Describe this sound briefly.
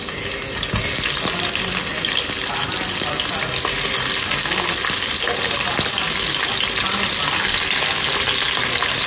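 Onions sizzling in hot oil in a pan.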